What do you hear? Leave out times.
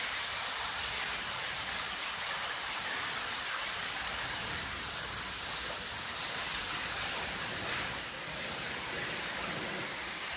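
Steady rushing of muddy floodwater running over the ground in heavy rain, a constant hiss with no breaks.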